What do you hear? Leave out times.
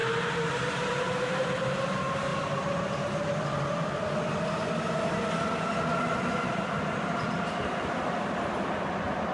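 Sapporo Subway 8000 series rubber-tyred train accelerating away from the platform. Its drive motors give several whines that slowly rise in pitch over a steady running noise, which eases a little as the train pulls away.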